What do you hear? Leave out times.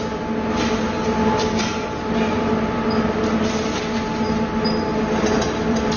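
Clay brick production line machinery running: a steady, loud hum from the extruder and cutter drives, with scattered sharp clicks and clanks.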